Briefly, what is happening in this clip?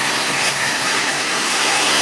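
Model railway trains running.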